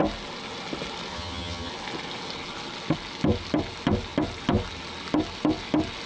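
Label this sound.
knocking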